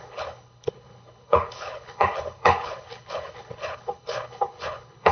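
Chef's knife chopping fresh dill on a wooden cutting board: a run of irregular knocks, pausing briefly about half a second in, then starting again with a few louder strikes.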